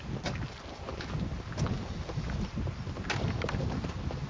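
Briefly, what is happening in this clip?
Footsteps on limestone rock: an irregular run of scuffs and clicks.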